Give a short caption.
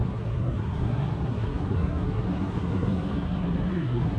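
Steady city street traffic with a couple of vehicles passing close.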